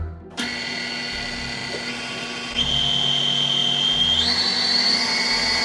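Electric stand mixer running as it beats chocolate cake batter. Its motor whine steps up in pitch twice as the speed lever is pushed higher, then cuts off just before the end.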